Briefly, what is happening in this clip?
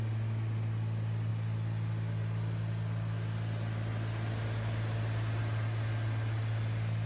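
Cessna 310's twin piston engines and propellers droning steadily in cruise, heard inside the cabin.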